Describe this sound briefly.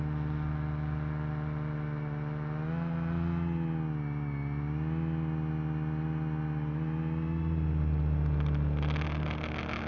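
Multirotor drone's electric motors and propellers humming in flight, heard from the drone's own camera.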